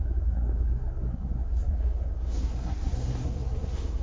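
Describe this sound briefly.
Steady low rumble inside a car's cabin from the running vehicle, with a few faint clicks.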